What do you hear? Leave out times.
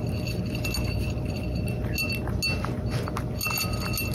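A cat eating from a ceramic bowl: irregular light, ringing clinks as its collar knocks against the bowl, with soft chewing.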